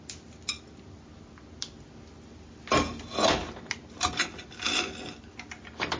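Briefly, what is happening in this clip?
Frozen ramen block.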